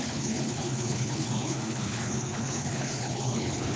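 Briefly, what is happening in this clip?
A pack of dirt late model race cars running their V8 engines hard around a dirt oval, blending into one loud, steady drone whose pitch shifts a little as cars pass and go down the straights.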